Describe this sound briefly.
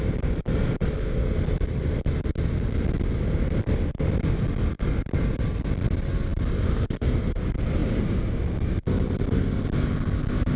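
Yamaha FZ-07 motorcycle's parallel-twin engine running at road speed, its pitch rising and falling with the throttle, under heavy wind rush on the microphone.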